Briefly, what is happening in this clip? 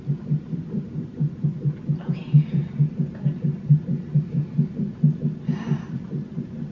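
Baby's heartbeat from a fetal heart monitor's Doppler speaker.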